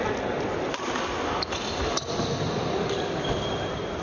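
Badminton rackets striking a shuttlecock during a rally: sharp hits about a second in, twice more within the next second or so, and again near the end, over steady background noise.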